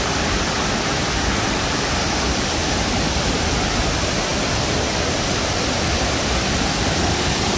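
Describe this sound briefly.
Man-made waterfall: water pouring over the edge of a concrete wall and splashing onto rocks in a pool below, a steady, loud rush of falling water.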